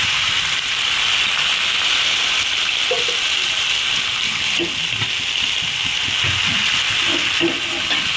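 Large whole prawns sizzling in oil on a hot grill pan, a steady hiss.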